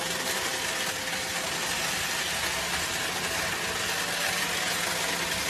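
Hydraulic scrap metal baler's power unit running steadily, a constant mechanical hum with a faint steady whine over it.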